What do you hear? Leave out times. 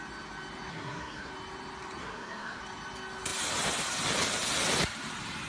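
CNC plasma cutting machine with a rotary pipe attachment: a steady high whine with a lower hum as the machine runs.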